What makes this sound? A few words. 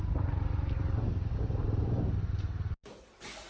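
car; bathtub water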